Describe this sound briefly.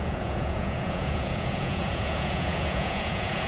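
Four-engine turboprop of a Lockheed Martin C-130 Hercules at takeoff power on its takeoff roll: a loud, steady drone of engines and propellers with a deep rumble underneath.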